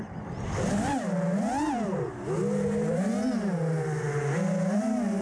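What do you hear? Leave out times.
FPV freestyle quadcopter's brushless motors and propellers whining, the pitch swooping up and down again and again as the throttle is punched and chopped.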